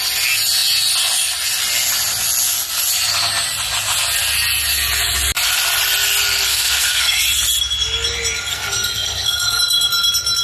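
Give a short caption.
Angle grinder with an abrasive cut-off disc cutting through a steel leaf of a used truck leaf spring: a loud, steady grinding screech.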